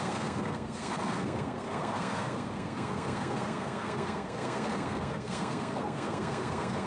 Monheim (Rhein), Deusser Haus / Marienkapelle, Monheim am Rhein, Deutschland - Monheim am Rhein - Piwipper Fähre
Crossing the Rhine with the ferry boat "Piwipper Fähre"
soundmap NRW
topographic field recordings and soundscapes